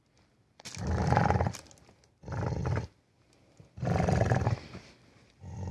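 Rottweiler-Beagle mix dog growling in five rough bursts, each under a second and a half, with short pauses between. These are warning growls over a plastic bag he is guarding.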